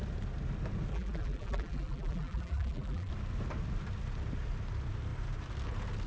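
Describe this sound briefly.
A vehicle being driven on a rain-soaked road: a steady low rumble with an even hiss above it.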